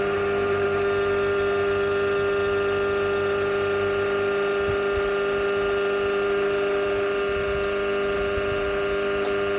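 Electric drill motor running at a steady speed: a steady hum with a strong low tone and many overtones, switching on abruptly.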